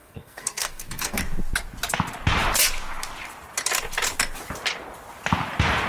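AGT Vulcan 3 .22 PCP air rifle firing: two sharp shots a few seconds apart, about two and a half seconds in and near the end, with lighter mechanical clicks of the action in between.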